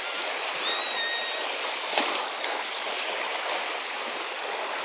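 Steady wash of small sea waves on a sand beach, with a short, steady high tone about a second in and a single sharp tap just after two seconds.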